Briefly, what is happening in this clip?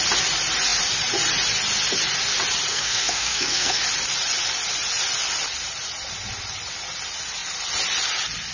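Chopped vegetables, and later shredded chicken, sizzling in oil in a non-stick wok, stirred with a wooden spatula that gives light scrapes and taps against the pan. The sizzle is steady.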